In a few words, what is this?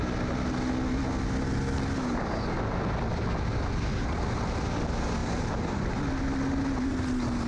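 motorcycle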